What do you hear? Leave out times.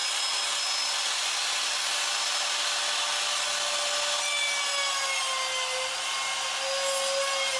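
DeWalt router starting up and running at full speed with a steady high whine while it routes a latch-plate mortise in the edge of a wooden door.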